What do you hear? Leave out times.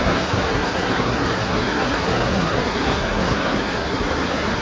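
Airflow rushing over the microphone of a camera mounted on a Bixler 2 foam plane in flight, with the plane's brushless electric motor and 8x5 propeller humming steadily underneath.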